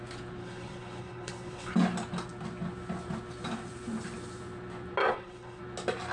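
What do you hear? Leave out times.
Dishes and a metal cooking pot clinking and clattering during a meal.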